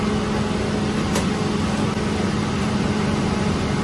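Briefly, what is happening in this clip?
Steady hum of bakery machinery.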